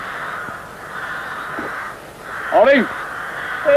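A loud crow-like caw about three seconds in, rising and falling in pitch, with a short second call just before the end, over a faint steady hiss.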